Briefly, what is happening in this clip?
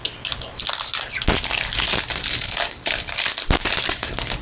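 Trading-card pack wrapper being torn open and crinkled by hand, in irregular bursts.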